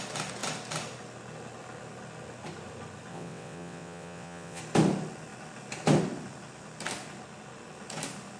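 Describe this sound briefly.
1940s IBM Electromatic electric typewriter with its motor running in a steady hum while keys are tried, its type bars snapping in a quick cluster.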